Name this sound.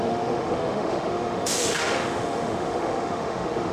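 machinery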